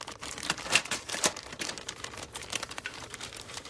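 Clear plastic bag crinkling as it is opened and a plastic model-kit sprue is pulled out of it. It is a quick, dense run of sharp crackles, heaviest in the first couple of seconds and thinning out after.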